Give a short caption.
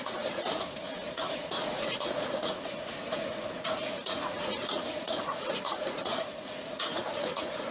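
Fried noodles sizzling in a wok over a gas flame as a metal spatula stirs and scrapes them, with frequent clicks of the spatula against the wok.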